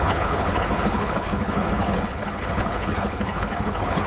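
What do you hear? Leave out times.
Small milling machine running and its cutter milling a square drive into a chuck jaw screw: a steady motor hum under rough cutting noise.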